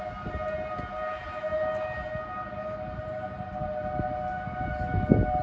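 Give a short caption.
Outdoor tornado warning siren sounding, a held wail of two close tones that waver slightly in pitch. Low thumps and rumble hit the microphone.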